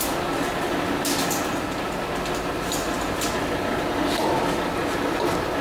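Aluminum sheet being handled and positioned on a power shear's bed, giving scattered light clicks and taps with a brief clatter about halfway through, over a steady shop hum.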